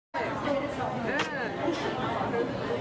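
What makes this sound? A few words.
chatter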